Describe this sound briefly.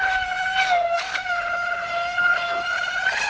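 Lehner 1535 brushless electric motor of an F1-E radio-controlled racing boat running at speed, a steady high whine.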